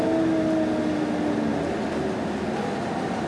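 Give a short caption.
Mercedes-Benz O405 bus with Walter Alexander body heard from inside the passenger cabin while moving: a steady din of diesel engine, drivetrain and road noise.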